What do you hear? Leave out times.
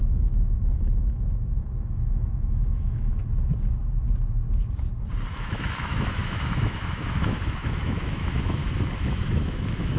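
Car driving on a dirt road: a steady low road rumble heard from inside the cabin.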